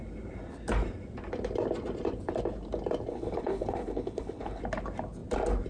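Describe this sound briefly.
A clear resonance tube holding cork dust being rolled by hand in its support cradles.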